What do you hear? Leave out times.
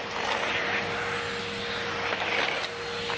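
Numatic Henry International vacuum cleaner running with a steady motor whine while its floor tool is pushed over concrete paving slabs, with many small crackles and clicks as grit is picked up.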